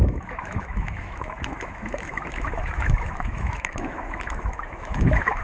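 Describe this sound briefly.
Muffled water sloshing and bubbling against a GoPro's waterproof housing held just under the surface, coming in irregular surges.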